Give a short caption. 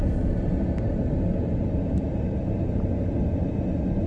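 Steady low rumble of road and engine noise heard inside the cabin of a car driving slowly along a street.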